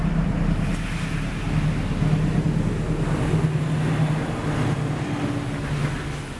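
Low engine hum of passing road traffic, shifting in pitch as vehicles go by and easing off near the end.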